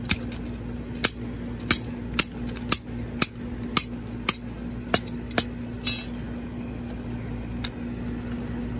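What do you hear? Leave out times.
A metal bar striking a plastic flip phone on concrete again and again, a string of sharp cracks and clinks.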